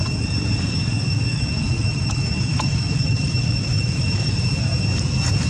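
Steady high insect trilling on two pitches, with a low rumble underneath and a single sharp click about two and a half seconds in.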